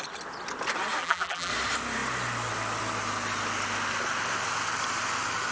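Vehicle engine running while driving on a dirt road, with tyre and wind noise; a steady low engine hum comes in about two seconds in and holds.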